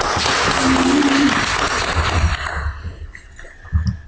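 Audience applauding, dying away after about three seconds.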